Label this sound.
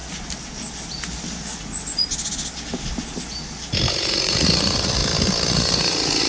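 chainsaw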